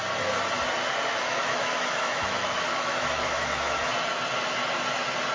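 Handheld hair dryer blowing steadily as it dries a wet cat's fur.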